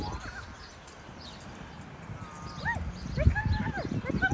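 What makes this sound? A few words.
dog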